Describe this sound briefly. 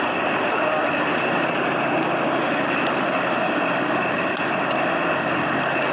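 Steady drone of passing inland river boats' engines, with a faint high steady whine over it and a few sharp clicks scattered through.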